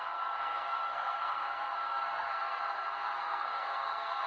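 HO scale model diesel locomotives on a coal train running steadily, giving an even engine drone with two steady tones and some rattle and clatter from the train.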